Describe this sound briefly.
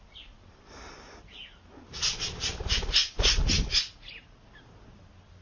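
Budgerigar chirping.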